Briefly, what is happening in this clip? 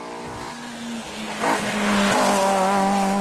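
Competition car engines driven hard at full throttle.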